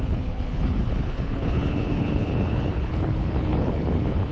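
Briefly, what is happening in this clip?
Wind buffeting a motorcycle rider's microphone at road speed, loud and steady, with the motorcycle's engine running underneath as a faint steady hum.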